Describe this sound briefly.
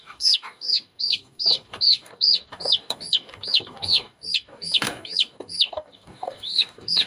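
Chickens calling.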